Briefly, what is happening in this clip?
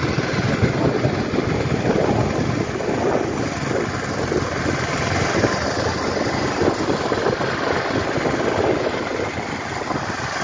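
Motorcycle running on the move, with wind rushing over the microphone.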